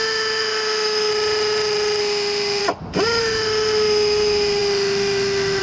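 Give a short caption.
Pneumatic air ratchet spinning a cylinder head bolt down on a GM 4.8/5.3/6.0 V8.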